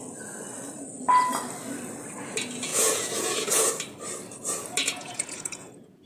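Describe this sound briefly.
A steel ladle stirs soaked rice in water in a brass pot, scraping and clinking against the metal.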